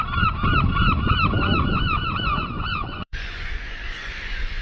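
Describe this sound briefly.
A flock of birds calling.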